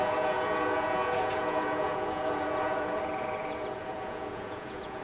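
Diesel locomotive's multi-chime air horn held in one long, steady chord, heard from a distance and fading out.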